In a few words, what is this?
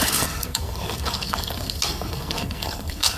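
water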